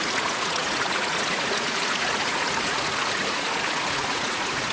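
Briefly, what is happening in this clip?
Small, shallow mountain stream running and splashing over stones.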